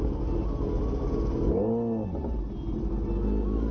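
Kawasaki Z900 inline-four motorcycle engine running in slow traffic, with a quick throttle blip about two seconds in, its pitch rising and falling back.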